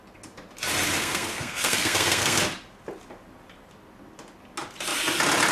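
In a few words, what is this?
cordless drill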